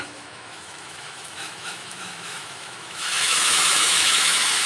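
A few light metal clinks, then about three seconds in a sudden loud hiss and sizzle as hot water goes into a kadai of potatoes frying in spiced masala.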